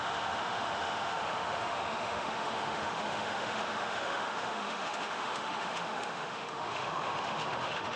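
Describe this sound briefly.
Heavy tracked carrier's engine running steadily.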